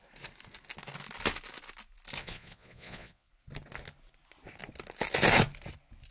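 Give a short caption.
Sheets of Velcro (hook-and-loop fabric) being peeled off a fabric-covered board, giving repeated crunchy ripping tears of uneven length. Quieter rustling and pressing come between the rips.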